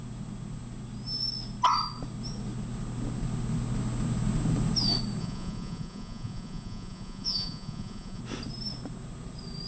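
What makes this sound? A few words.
dog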